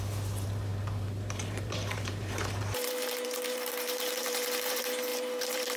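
Wire whisk beating flour into a soft cookie batter in a stainless steel bowl: a faint, quick patter of light ticks as the tines scrape and tap the metal, starting about halfway through. A low steady hum sits under the first half.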